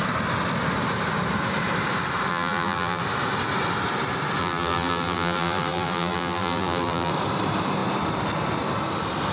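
New Holland combine harvester running steadily while harvesting rice: a loud, even drone of engine and machinery.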